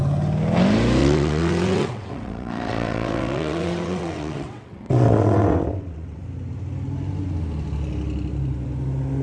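Car engines revving hard and accelerating away, each rev climbing in pitch. The sound breaks off abruptly about two seconds in and again about five seconds in. From about six seconds in there is a steadier engine sound of cars driving past.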